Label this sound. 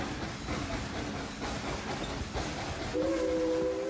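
steam whistle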